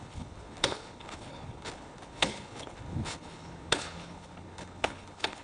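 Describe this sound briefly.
A chainsaw runs.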